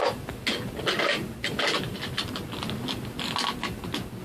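Irregular clicks and knocks of small hard objects being handled, with a cluster of sharper ones in the first two seconds and lighter scattered ticks after.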